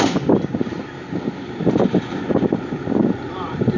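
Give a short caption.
Cattle unloading from a livestock semi-trailer.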